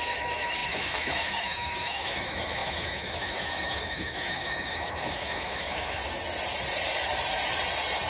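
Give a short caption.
Loaded coal train's cars rolling past, steel wheels grinding and hissing against the rail in a loud, steady rush.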